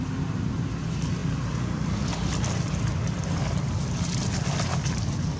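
Dry fallen leaves rustling and a plastic bottle crackling as a baby macaque scrambles over the leaf litter with it, loudest from about halfway through, over a steady low hum.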